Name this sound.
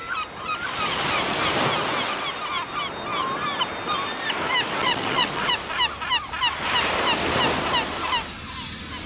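waves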